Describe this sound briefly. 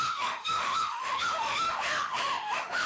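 Many dogs in wire kennel cages barking and yipping over one another, loud and nearly continuous, with a few brief lulls.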